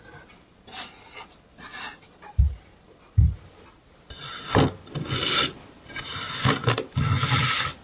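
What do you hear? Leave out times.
Kinetic sand being sliced and scraped with a knife blade.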